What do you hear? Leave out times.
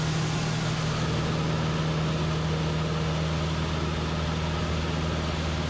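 Van's RV-8's piston engine and propeller running steadily in flight: a constant drone with a strong low hum.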